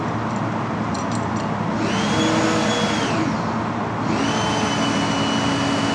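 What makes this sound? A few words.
motor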